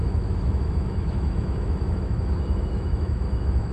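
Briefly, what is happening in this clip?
Two Norfolk Southern six-axle diesel locomotives running light.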